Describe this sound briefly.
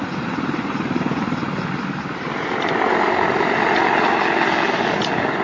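Boeing AH-64 Apache attack helicopter flying low past, its rotor and twin turboshaft engines making a steady drone.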